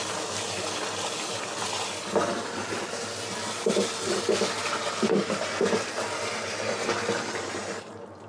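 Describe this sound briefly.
Tap water running into a sink while a cooking pot is rinsed, with several knocks of the pot against the sink.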